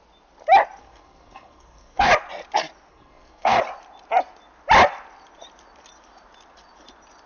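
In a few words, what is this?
dog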